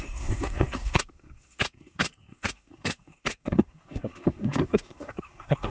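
Pneumatic nail gun firing six quick shots, about two or three a second, tacking a plywood board. Before and after the shots there are quieter handling knocks and rustles.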